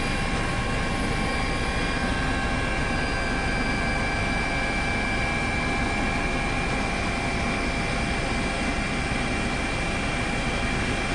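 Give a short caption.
Helicopter cabin noise: the turbine engine and rotor run steadily, with a constant high whine over a loud rushing drone.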